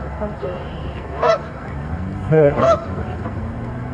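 Canada geese honking: a few separate short honks, the loudest a close pair about two and a half seconds in.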